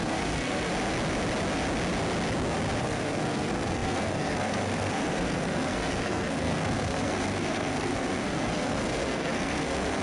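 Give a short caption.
A vehicle engine running steadily under way, mixed with dense road noise, loud and close as heard from a camera carried on the vehicle.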